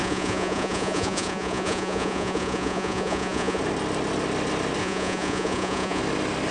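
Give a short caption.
Victory MDWC1500 wood chipper/shredder's 13.5 HP gas engine running steadily at working speed.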